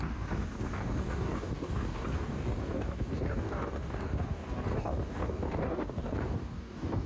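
Wind buffeting the microphone on the open top deck of a moving sightseeing bus, in irregular gusts over a low rumble of the bus and road.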